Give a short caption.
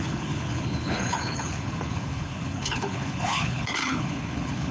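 Steady low street background rumble of traffic, with a few sharp clinks and knocks of a spoon and jar lids being handled.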